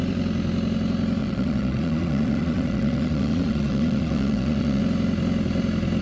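BMW S1000RR's inline-four engine idling steadily through an aftermarket Austin Racing exhaust.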